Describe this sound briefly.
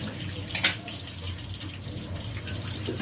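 Water running from a kitchen tap into a steel sink.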